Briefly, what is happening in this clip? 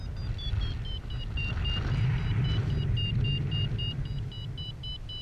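Paragliding variometer giving rapid beeps, its pitch drifting slowly down and back up with the climb rate, the tone it sounds while the glider is climbing in rising air.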